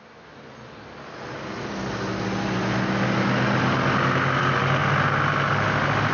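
Steady vehicle-like rumble with a low drone, fading in from silence over the first two to three seconds and then holding level.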